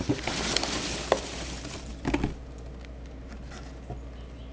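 Foam packing peanuts and cardboard rustling, with scattered light clicks, as a shrink-wrapped box is lifted out of a packed shipping carton. The rustling dies down after about two and a half seconds, leaving only a few faint clicks.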